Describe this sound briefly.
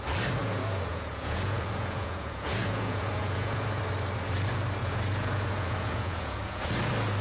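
Big engine of a huge custom trike running with a deep, loud note and being revved up and down repeatedly, the pitch climbing and dropping again several times between steadier stretches.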